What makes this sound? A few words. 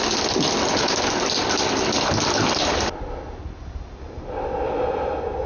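shower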